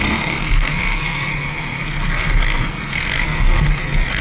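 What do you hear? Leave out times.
A dirt bike's engine under race load, its pitch rising and falling again and again with the throttle, heard from the bike under heavy wind noise on the microphone.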